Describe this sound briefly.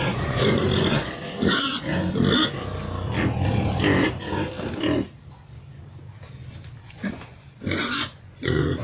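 Young three-way crossbred gilt (Pietrain × Landrace × Large White) grunting in irregular bursts.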